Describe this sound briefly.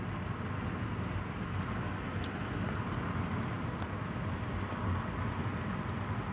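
Car driving, its steady road and engine noise heard from inside the cabin.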